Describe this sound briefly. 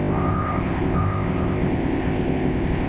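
Crawler crane's diesel engine running steadily under load as it lifts a boom section, with a steady low hum.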